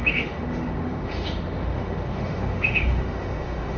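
Bulbuls chirping: three short, separate chirps over a steady low background hum.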